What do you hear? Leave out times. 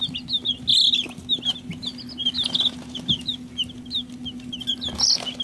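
A brood of two-day-old Icelandic chicks peeping.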